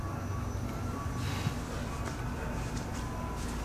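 Steady low hum and rumble of background noise with no distinct event.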